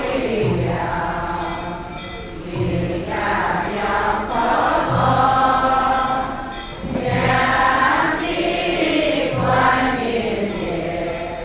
Mengjia Longshan Temple, Taipei City - Chant Buddhist scriptures